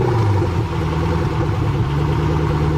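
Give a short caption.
Vehicle engine starting: a burst of cranking noise.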